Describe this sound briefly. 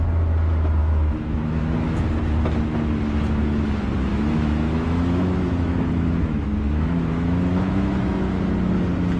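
Can-Am Maverick X3 side-by-side's three-cylinder engine running under changing throttle, its revs rising and falling.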